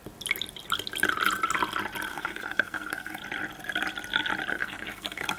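Water poured from a glass bottle into a drinking glass, a steady pour into the glass. It starts about half a second in and stops just before the end.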